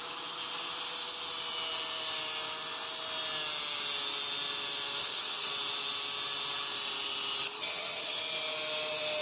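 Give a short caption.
Abrasive chop saw's cut-off wheel spinning up with a rising whine and running steadily as it cuts through a twist drill held in a metal vise, cutting off the worn, undersized end of the bit.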